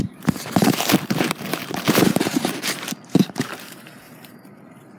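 Phone handling noise: fingers and hand rubbing and knocking against the phone close to its microphone as it is positioned, a run of rustles and knocks that dies away about three and a half seconds in.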